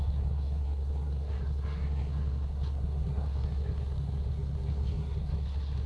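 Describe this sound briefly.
Steady low drone of a double-decker bus's engine and running gear, heard from inside on the upper deck.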